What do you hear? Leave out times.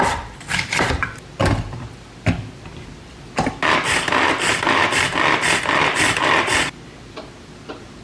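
Kitchen prep sounds: a net produce bag rustling.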